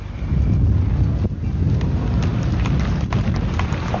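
Wind buffeting an outdoor microphone, a loud low rumble that starts about half a second in, with scattered sharp clicks in the second half.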